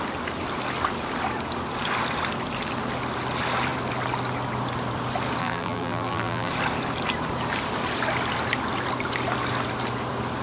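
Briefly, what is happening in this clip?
Small waves lapping and trickling at the lakeshore.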